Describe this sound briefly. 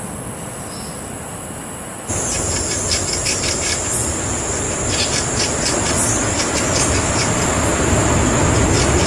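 Rainforest insect chorus, a steady high-pitched buzz.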